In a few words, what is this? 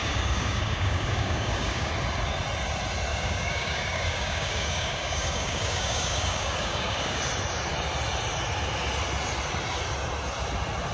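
jet engine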